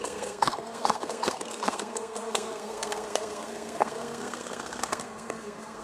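Small multirotor drone buzzing overhead with a steady hum, with scattered sharp clicks of airsoft guns firing.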